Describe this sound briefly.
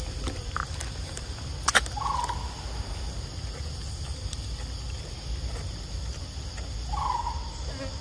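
Steady high drone of forest insects.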